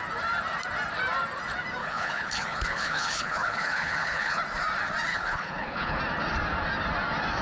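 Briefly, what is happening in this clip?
A large flock of Canada geese honking without pause, many calls overlapping into a continuous din.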